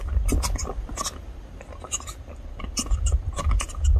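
Wind rumbling on the microphone, with scattered light clicks and rustles coming at irregular moments.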